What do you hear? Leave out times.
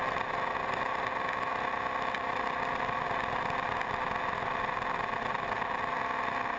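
Suzuki GS500 motorcycle's parallel-twin engine running at a steady cruising speed, with wind rush over the bike.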